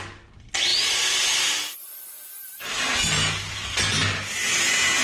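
Angle grinder grinding on lengths of steel tubing to clean them up. It starts about half a second in, breaks off briefly near the middle, then runs steadily on.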